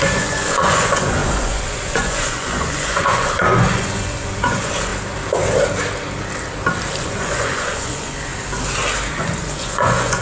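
Wooden spatula stirring split mash (urad) dal through frying masala in an aluminium pot, with a faint sizzle of oil underneath. The spatula scrapes and knocks against the pot now and then, the loudest knock about three seconds in.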